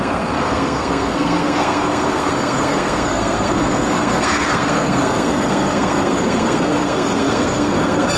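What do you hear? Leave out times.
Articulated electric tram running past on curving track, its wheels squealing on the rails in thin high tones.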